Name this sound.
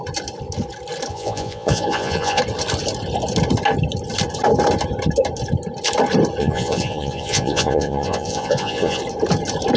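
water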